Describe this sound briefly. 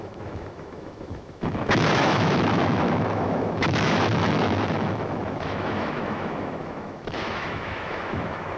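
Artillery barrage: five heavy blasts, each rolling off into a long rumble.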